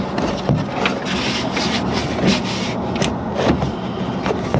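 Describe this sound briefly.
Rubbing and scraping with scattered light clicks as hands work at the latch cables inside a van's rear door panel, with the camera handled close to the microphone.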